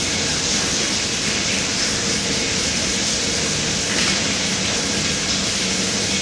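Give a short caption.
A steady, even hiss with a faint low hum underneath, unchanging throughout, with no distinct knocks or voices.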